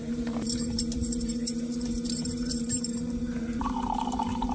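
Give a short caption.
Coffee poured from a French press into a mug.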